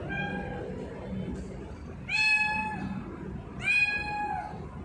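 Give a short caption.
Young tortoiseshell cat meowing: one faint short meow.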